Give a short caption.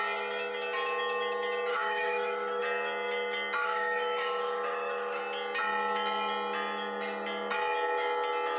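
Orthodox church bells rung by hand from a belfry, the clappers pulled by ropes.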